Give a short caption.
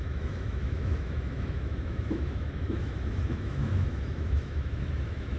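Freight cars of a long freight train rolling past, a steady low rumble of wheels on the rails.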